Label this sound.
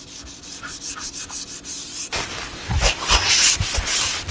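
rubbing wood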